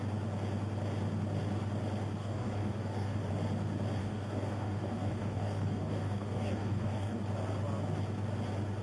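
Maytag Atlantis top-load washing machine running with its tub spinning, a steady motor hum and whir.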